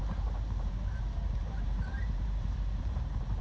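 Steady low rumble of a moving vehicle's engine and tyres on a wet road, heard from inside the vehicle.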